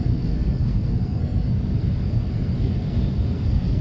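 Steady low rumble of an Airbus A320-200's jet engines and rushing air, heard inside the passenger cabin.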